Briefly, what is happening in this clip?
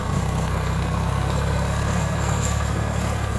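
Swaraj 960 FE tractor's diesel engine running steadily under load while it drives a rotary tiller through dry soil.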